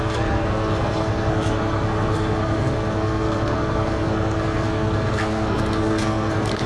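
An engine idling steadily, with a few faint clicks and knocks over it.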